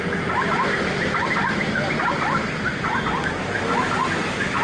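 Small birds chirping, many short high chirps scattered throughout, over a steady background of outdoor street and crowd noise.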